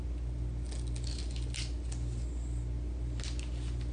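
Small wooden kit pieces handled and pressed together by hand: a few light clicks and taps, the sharpest near the middle and another late on, over a steady low hum.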